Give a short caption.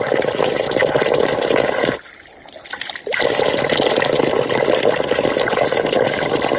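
Water pouring from a lever-handled drinking-water hydrant spout onto wet gravel and a puddle.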